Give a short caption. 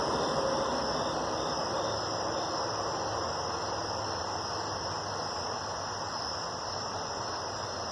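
Steady chorus of night insects, crickets, shrilling continuously over an even background hiss.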